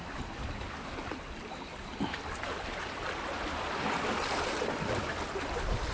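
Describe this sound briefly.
Seawater sloshing and lapping among concrete breakwater blocks.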